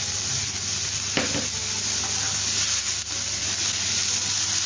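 Chopped onions sizzling steadily in hot oil in a non-stick frying pan while being stirred with a wooden spatula, with a couple of short scrapes of the spatula in the pan.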